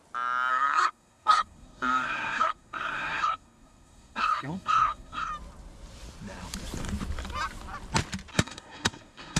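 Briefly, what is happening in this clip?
Canada goose honking: sets of short honks that break upward in pitch, a few longer drawn-out calls.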